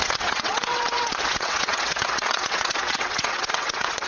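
A crowd clapping, a dense irregular patter of many hands, with one brief raised voice about a second in.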